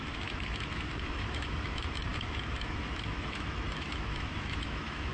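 Cooling fans of a multi-GPU mining rig running steadily as it boots, with light keyboard key taps scattered through.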